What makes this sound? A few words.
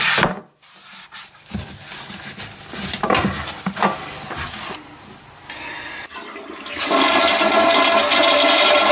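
toilet flush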